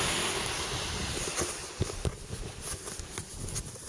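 Wind rushing over the microphone, easing about halfway through, followed by several sharp knocks and clicks from handling.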